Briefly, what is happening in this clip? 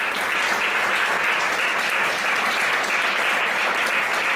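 A small audience clapping steadily.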